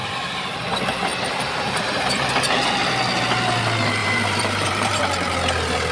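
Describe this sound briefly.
Diesel engine of heavy earthmoving machinery running and working, its pitch rising and falling with the throttle, with occasional sharp clicks and clanks.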